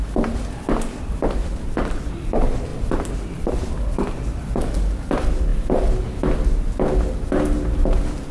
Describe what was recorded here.
Recording (Zoom H4n) of myself walking down a long corridor through the art collection of 'Hamburger Bahnhof'.